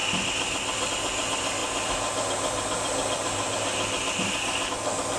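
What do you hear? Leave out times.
Compressed-air paint spray gun hissing as it sprays paint onto brake discs.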